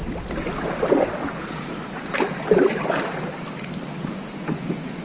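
Kayak paddling on calm water: paddle blades dipping and splashing softly, with a few light knocks.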